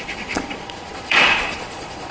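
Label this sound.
paper scratching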